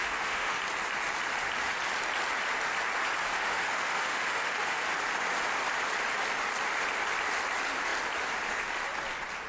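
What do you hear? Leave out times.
Audience applauding at the close of an orchestral performance.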